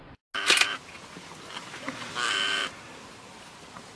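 Two short animal calls, each about half a second long: the first just after half a second in, the second about two and a half seconds in.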